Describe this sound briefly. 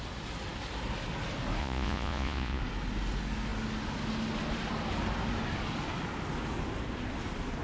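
Street traffic on a rain-soaked road.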